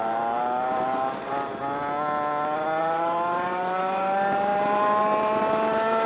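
Historic 100cc two-stroke kart engine heard onboard, accelerating out of a corner: the revs dip briefly at the start, then climb steadily and level off near the end.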